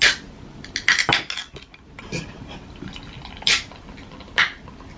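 A can of Suntory All-Free non-alcoholic beer is cracked open by its ring-pull and poured into a glass. There are several short, sharp pops and splashes.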